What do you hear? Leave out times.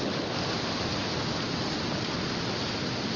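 Swollen, muddy floodwater rushing steadily over a road after heavy downpours.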